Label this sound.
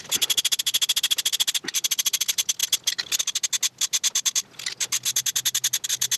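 ratchet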